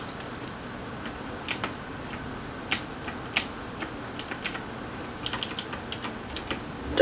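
Computer keyboard being typed on: sparse, irregular light clicks of keys. Near the end there is one short, much louder knock.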